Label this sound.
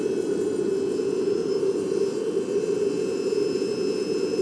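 roaster blower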